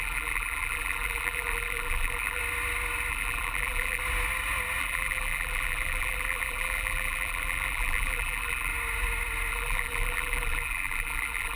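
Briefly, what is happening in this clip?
Triumph Tiger Explorer's three-cylinder engine running steadily while riding, its pitch wavering a little as the throttle changes, under a constant low wind rumble on the microphone.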